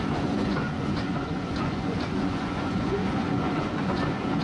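Railway passenger coaches rolling past close by, their wheels clicking irregularly over rail joints above a steady rumble.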